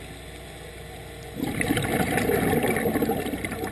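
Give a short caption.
Scuba diver's regulator breathing underwater.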